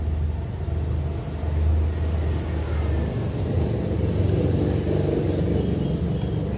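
Motor vehicle engine running close by, a low steady rumble that rises somewhat in pitch and gets a little louder about halfway through.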